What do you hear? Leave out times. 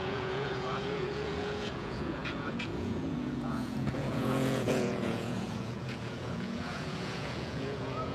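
Nissan GT-R R35's 1200 hp 3.8-litre twin-turbo V6 race engine at full throttle on a hillclimb run, the revs climbing and dropping again and again with each gear change.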